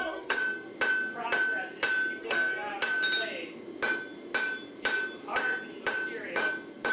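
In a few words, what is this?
hammer on anvil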